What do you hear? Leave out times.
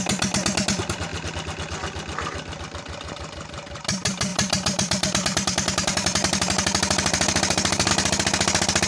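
Hand-cranked Petter single-cylinder diesel engine catching and starting.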